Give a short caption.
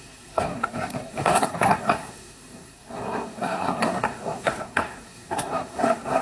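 Brass gate valves with cast red handwheels being handled on a table.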